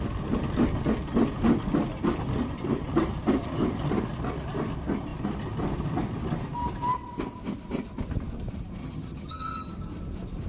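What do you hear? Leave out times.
Steam engine running, a regular beat of exhaust chuffs over a steady steam hiss.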